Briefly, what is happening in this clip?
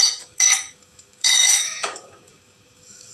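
A fork beating egg batter in a glass bowl.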